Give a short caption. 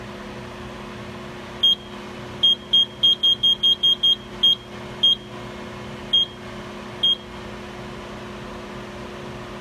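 Simplex fire alarm control panel keypad beeping with each key press.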